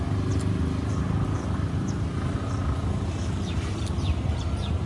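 Outdoor ambience: a steady low rumble, with small birds chirping briefly several times and a few quick falling chirps about four seconds in.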